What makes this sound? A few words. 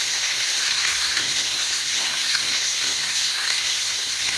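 frying food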